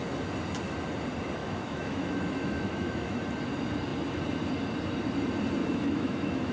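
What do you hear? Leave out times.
Train rolling along the track: a steady noise of railcars on the rails, with a thin high whine held over it.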